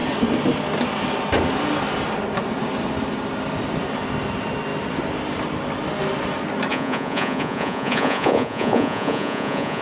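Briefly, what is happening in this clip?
Diesel engine of a Cat excavator on a rail work train running steadily, with about a dozen irregular clanks and knocks as it handles railroad ties.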